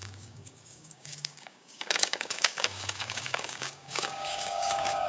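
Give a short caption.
Paper crinkling and rustling as a folded piece of paper is worked out from inside a cut-open doll.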